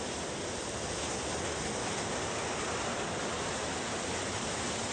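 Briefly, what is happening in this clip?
Ocean surf breaking and washing over rocks at the shore: a steady rush of water noise that swells a little now and then.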